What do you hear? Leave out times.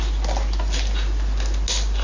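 A small cardboard box being handled and opened by hand: faint rustles and taps.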